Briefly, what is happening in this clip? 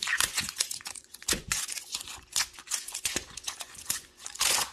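Plastic wrapping being torn and peeled off a toy's plastic capsule, crinkling in irregular bursts.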